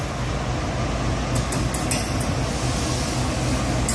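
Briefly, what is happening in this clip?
Indian Railways diesel locomotive hauling a loaded freight train past the platform: a steady engine rumble.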